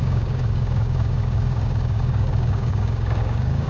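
Racing lawn mower's Briggs & Stratton twin-cylinder engine running steadily just after a cold start, before it has warmed up.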